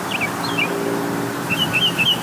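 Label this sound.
animal call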